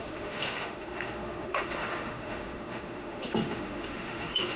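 A few light clicks and taps, about four in all and spaced out, the loudest a little past the middle, as makeup items are picked up and set down on a vanity.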